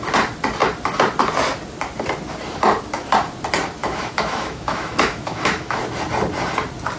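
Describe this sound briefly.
Cardstock rubbing and sliding as a folded paper box card is handled and its corners are pressed in with a weeding tool, with scattered light taps and clicks.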